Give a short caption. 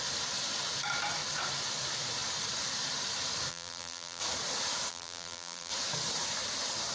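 Chicken and tomato masala sizzling steadily as it fries in a nonstick wok and is stirred with a wooden spoon, with a few light knocks of the spoon against the pan.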